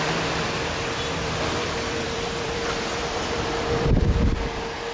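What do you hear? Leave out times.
Wind buffeting the microphone over the noise of road traffic.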